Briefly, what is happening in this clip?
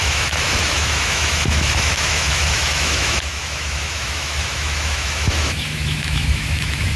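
Rain falling steadily, an even hiss dotted with small drop ticks.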